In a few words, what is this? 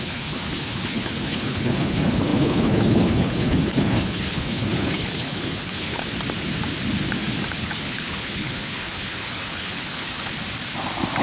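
thunderstorm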